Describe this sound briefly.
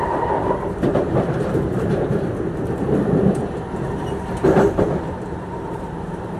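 MRT train running between stations, heard from inside the carriage: a steady rumble with a thin whining tone.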